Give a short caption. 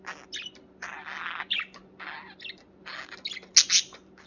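Budgerigar warbling and chattering: a continuous, busy stream of short chirps and clicks.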